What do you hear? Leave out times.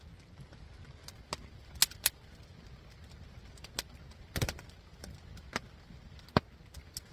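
Split-wood fire crackling.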